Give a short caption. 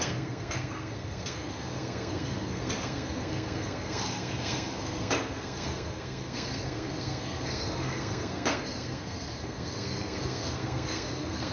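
Steady low engine-room machinery noise.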